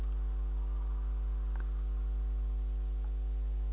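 Steady electrical mains hum: a low buzz with a stack of even overtones, unchanging throughout, with a couple of faint ticks.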